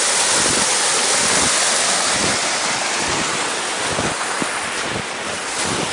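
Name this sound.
wind noise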